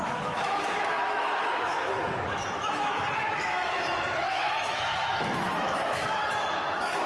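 Futsal ball being kicked and bouncing on a wooden indoor court, with players shouting, echoing around a large sports hall.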